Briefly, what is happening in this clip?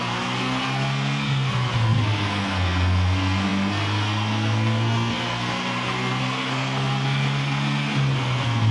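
Turbocharged LS-VTEC four-cylinder of an Acura Integra running on a chassis dyno, its revs dropping and climbing again several times rather than in one steady sweep, over a constant hiss.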